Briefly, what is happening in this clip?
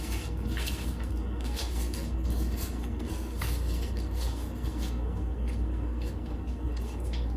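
Scattered soft clicks and crunches of eating crispy fried squid with wooden chopsticks from a plastic takeout box, over a steady low hum.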